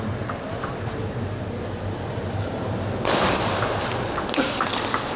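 Celluloid table tennis ball clicking: a few faint bounces, then about three seconds in a sharp serve starts a fast rally of ball strikes on rubber paddles and the table. A brief high squeak comes just after the serve.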